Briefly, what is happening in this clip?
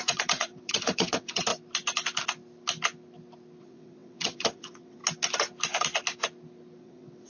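Typing on a computer keyboard: quick runs of keystrokes with short pauses between them.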